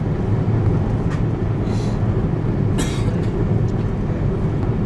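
Running noise of a JR West 223 series 2000-subseries electric train heard from inside, behind the cab: a steady low rumble of wheels on rails, with two brief high hisses about two and three seconds in.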